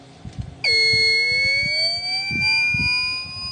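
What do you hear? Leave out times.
An inverter's built-in alarm buzzer sounding a loud, steady high-pitched tone.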